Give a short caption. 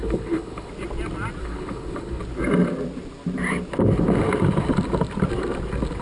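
Mountain bike on a rough dirt trail.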